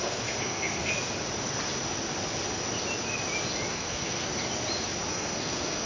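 Steady insect trilling, with a few faint short chirps over it.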